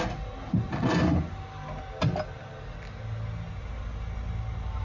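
Clunks and clatter of a shoe-repair sole heater's metal door and wire rack as a glued leather sole is put in to activate the adhesive: a rattling clatter about a second in, then one sharp knock about two seconds in.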